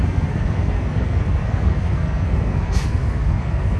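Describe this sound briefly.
Steady low rumble of idling diesel tractor-trailers and surrounding traffic.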